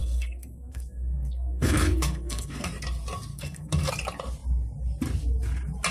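Steel ladle knocking and clinking against a steel pot as boiled potatoes are scooped out of their cooking water, a few scattered knocks over a low steady hum.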